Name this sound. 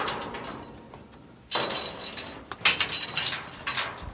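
cattle chute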